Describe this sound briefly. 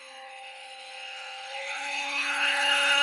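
Hand-held rotary tool with a burr running at a steady high whine as it cuts and radiuses the skirt of an aluminium two-stroke piston.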